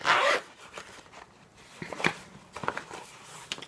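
The zipper of a small fabric makeup pouch pulled open in one short zip at the start, followed by a few faint clicks and rustles of the items inside being handled.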